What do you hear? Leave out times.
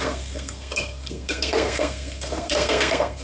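A metal spoon stirring and scraping chicken and green masala paste as it fries in an aluminium pressure cooker.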